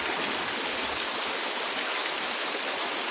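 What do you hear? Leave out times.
Steady, even hiss of background noise with a few faint light clicks.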